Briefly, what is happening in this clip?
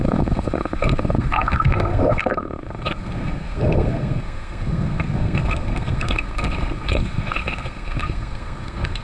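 Underwater noise picked up by a camera in its housing during a freedive: water gurgling and sloshing past, in uneven swells, with scattered sharp clicks and knocks.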